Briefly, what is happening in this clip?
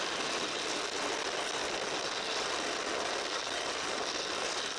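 Scroll saw running with a double-sided sandpaper strip in place of its blade, the strip stroking up and down inside a narrow cut in a thin wooden piece for detail sanding. Steady, even mechanical running noise.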